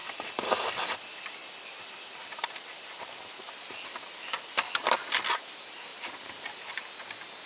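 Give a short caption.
Irregular clicks, taps and knocks with a few short rustles, like hands handling objects, over a steady faint background hiss.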